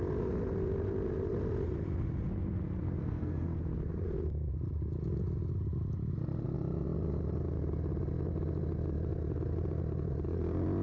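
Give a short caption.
Bored-up 250cc single-cylinder engine of a Honda Megapro Mono / Verza motorcycle under way.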